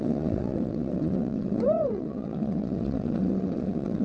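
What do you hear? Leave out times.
Montu inverted roller coaster train being hauled up the chain lift hill: steady mechanical clatter from the lift.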